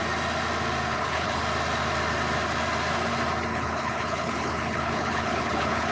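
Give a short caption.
Same Diamond 265 tractor's six-cylinder diesel engine running steadily under load while pulling a Maschio Gabbiano HD 5000 rotary harrow through tilled soil.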